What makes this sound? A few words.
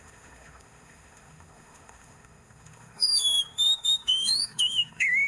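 magpie-robin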